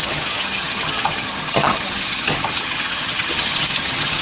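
Seafood pajeon sizzling as it fries in oil in a pan, a steady hiss. A metal spatula knocks and scrapes against the pan a few times, loudest a little under two seconds in.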